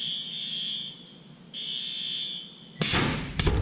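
A warning alarm gives two steady tones, each about a second long, then about three seconds in a dust explosion goes off inside an industrial dust collector during an explosion test: a sudden loud blast that peaks near the end as a fireball vents out of the collector, leaving a low rumble.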